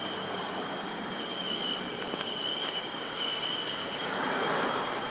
San Francisco Art Institute, San Francisco, CA, USA - Fire alarming in SFAI grad campus on 3rd st
SFAI grad center Building cried out loud with fire alarming. I couldn't say sorry to him, but rushed to take MUNI..